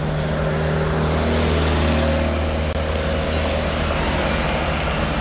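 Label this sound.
motor vehicle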